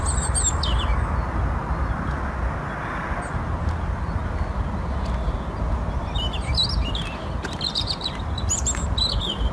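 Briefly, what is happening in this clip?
Small birds chirping in short bursts on and off over a steady low rumble.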